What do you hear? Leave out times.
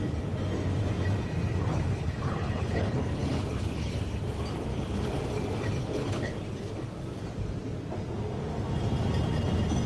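Kolkata tram running on its rails: a steady low rumble.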